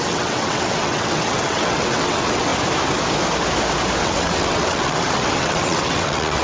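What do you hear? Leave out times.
Steady rushing of water from a saltwater reef aquarium's circulation, an even hiss like a small waterfall.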